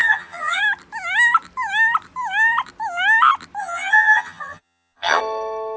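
A dog whining in a quick run of high yelping calls, each rising and then falling in pitch, about two a second. The calls stop about four and a half seconds in, and a ringing chime follows.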